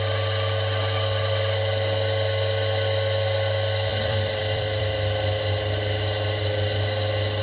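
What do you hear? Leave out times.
Electric motor running steadily with a small vulcanite grinding wheel on its shaft, giving a steady hum and a high whine.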